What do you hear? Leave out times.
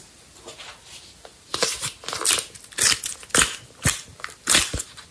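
Glossy slime being stretched and squeezed by hand, giving off a run of sharp little clicks and crackles.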